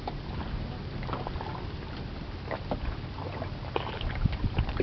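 Water lapping against a small wooden boat, with a faint steady low hum and scattered light knocks and clicks.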